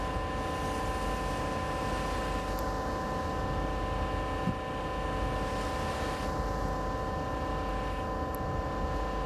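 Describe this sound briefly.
Steady drone of a ship's engines: a low rumble under several constant whining tones, with wind on the microphone and rushing water.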